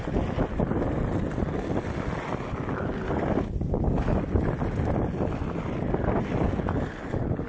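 Wind buffeting the microphone of a camera riding a Onewheel along a dirt trail: a steady, gusty rumbling rush of noise.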